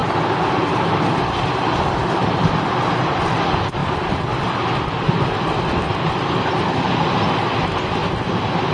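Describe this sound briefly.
Electric trains moving on the tracks.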